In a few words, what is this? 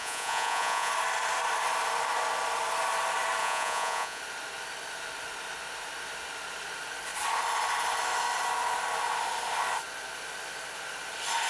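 grinder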